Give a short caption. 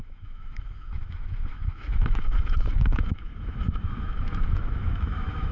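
Mountain bike ridden down a rough dirt trail, heard from a handlebar-mounted camera: wind buffeting the microphone over a steady low rumble from the tyres, with frequent knocks and rattles as the bike hits bumps.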